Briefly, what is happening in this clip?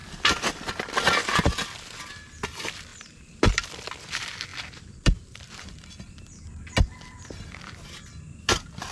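Steel shovel digging into hard, dry, stony soil: gritty scraping and crunching strokes as the blade is driven in and levered.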